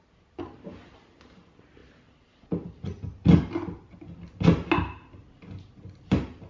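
A metal scraper blade scraping and knocking against a painted wooden stair, in about ten short, sharp, irregular strokes, as old paint is scraped off.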